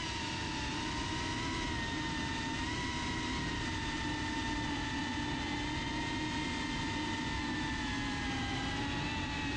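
FPV racing quadcopter's brushless motors and propellers whining as it flies, heard from the onboard GoPro with a steady rush of air noise. The pitch wavers with the throttle and rises briefly near the end.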